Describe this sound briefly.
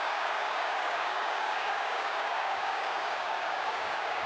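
A large arena crowd cheering and shouting steadily in reaction to the wrestling ring collapsing.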